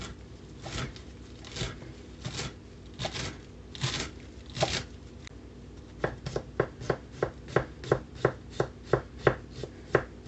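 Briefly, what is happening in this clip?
A chef's knife chopping fresh cilantro and mincing garlic on a wooden cutting board, each stroke a sharp tap of the blade on the board.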